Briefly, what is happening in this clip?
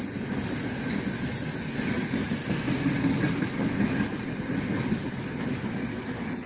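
Heavy freight train of open gondola wagons rolling past close by, a dense rumble of steel wheels on rail.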